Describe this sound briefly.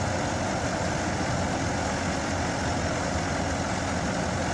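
New Holland 640 tractor's diesel engine running steadily under load, powering a thresher that is being fed crop stalks, with the thresher's drum running along with it in one unbroken mechanical din.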